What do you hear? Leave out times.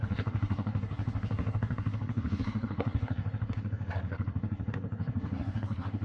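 An engine running steadily at an even speed, with scattered clicks and knocks over it.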